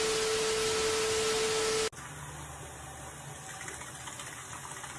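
Running water: a loud rush with a steady whistle-like tone for about two seconds cuts off suddenly, then a bathroom sink faucet runs more quietly and steadily.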